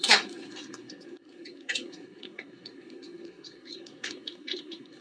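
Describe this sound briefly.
A corgi chewing a raw rabbit's foot with the fur still on, crunching the small bones between its back teeth.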